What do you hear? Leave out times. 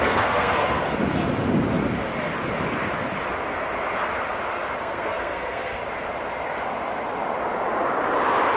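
Airbus A320 jet engines at takeoff power. A steady high whine is heard first.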